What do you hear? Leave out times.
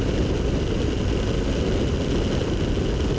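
Open three-wheeler cyclecar driving steadily on the road: engine running under a constant rush of wind and rumble over the car-mounted microphone.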